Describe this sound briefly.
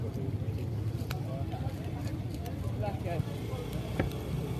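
A large knife chopping and slicing fish on a wooden chopping block, with sharp knocks at irregular intervals as the blade hits the wood. Behind it is the chatter of a busy market crowd and a steady low rumble.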